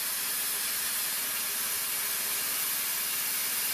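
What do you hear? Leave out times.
CNC plasma cutter torch cutting steel plate.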